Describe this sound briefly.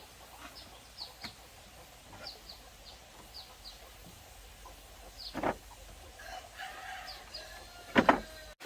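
Scattered sharp knocks and taps of bamboo poles and hand tools being handled, with short high bird chirps and chickens clucking in the background.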